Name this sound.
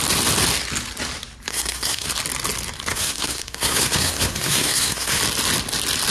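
plastic wrapping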